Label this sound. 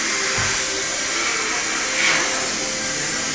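milling machine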